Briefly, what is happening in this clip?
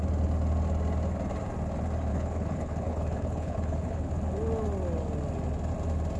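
Small wooden boat's engine idling, a steady low hum.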